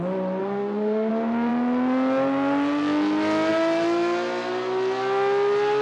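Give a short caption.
Porsche 991.2 GT3's naturally aspirated flat-six, through a JCR titanium exhaust, making two full-throttle dyno pulls.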